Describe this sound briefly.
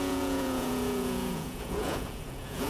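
Lola T70 Mk3B's Chevrolet V8 race engine heard from inside the cockpit on track, its pitch repeatedly climbing under acceleration, dropping sharply at upshifts, and falling away as the car brakes into slow corners.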